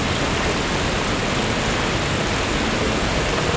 Wersten, Düsseldorf, Deutschland - Düsseldorf. Provinzial insurance building, main hall
Inside the main hall of the building of the insurance provider Provinzial. The high glas and stone walled hall is filled with living plants and trees and a water stream runs through the building. The sound of the water streaming by, the sounds of steps and people talking as they walk though the hall and the beeping signals of elevators.
This recording is part of the exhibition project - sonic states
soundmap nrw -topographic field recordings, social ambiences and art places
Düsseldorf, Germany, 11 December 2012, 11:30